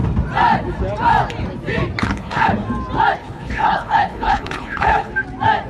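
Cheerleading squad shouting a cheer in unison: a rhythmic string of short, loud shouted calls, two or three a second.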